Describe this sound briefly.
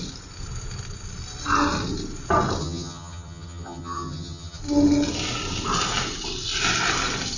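Fish frying in hot oil in a pan, with a steady sizzle throughout. A few short scrapes and knocks come from a wooden spatula as the pieces are turned and lifted out.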